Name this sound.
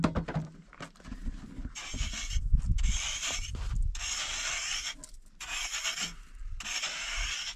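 scraping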